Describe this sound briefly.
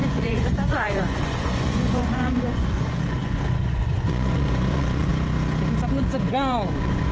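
Small motorcycle engine running steadily while riding along, with a couple of short high toots early on.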